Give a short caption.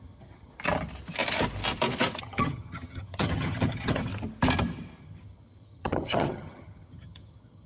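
Clattering and knocking as chunks of pork are lifted off plates in a fridge and set in a plastic food container, with several sharp clicks.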